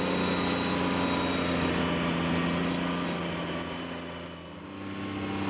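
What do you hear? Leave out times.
Diesel farm tractors running in a string of short clips, a steady engine hum with a high whine over it.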